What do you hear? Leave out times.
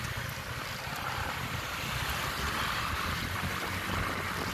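Wind rushing and buffeting over a phone microphone on a moving motor scooter, with the low steady hum of the Honda Click 125i's single-cylinder engine underneath.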